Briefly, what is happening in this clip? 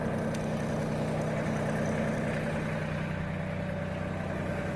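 Compact LS MT2-series tractor's diesel engine running at idle.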